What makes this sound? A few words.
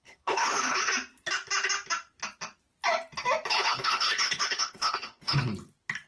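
baby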